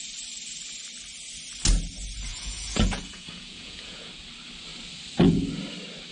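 Sharp clicks and knocks from handling an aerosol can and an air chuck on its brass Schrader valve: a sharp click about one and a half seconds in as the chuck comes off, another knock about a second later, and a heavier thump near the end as the can is set down on the workbench.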